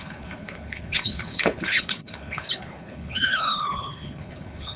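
A string of short, high-pitched comic whistle squeaks, some sliding up and down and some held briefly on one pitch, over a steady crowd and street hubbub.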